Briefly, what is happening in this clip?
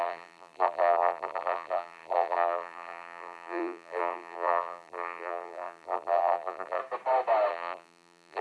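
Amateur radio voice traffic heard through a Yaesu FT-817 receiving FM on the 10-metre band at 29.620 MHz, the output of a repeater: stations calling in turn, with the thin, narrow sound of radio audio.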